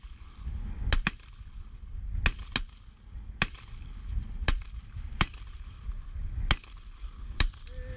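Revolver shots in a timed field-shooting string: about eleven sharp shots, unevenly spaced, two of them almost together, over low wind rumble on the microphone.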